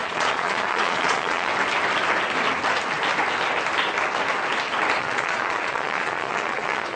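Audience applauding, a steady mass of clapping that begins as soon as the talk ends and tapers off near the end.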